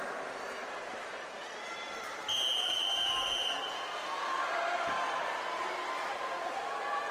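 Background crowd chatter in a swimming arena. About two and a half seconds in, one long, steady, high-pitched referee's whistle blast sounds for a little over a second, the signal for swimmers to step up onto the starting blocks.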